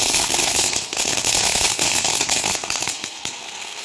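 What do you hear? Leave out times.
Piromax PXF214 fountain battery firing.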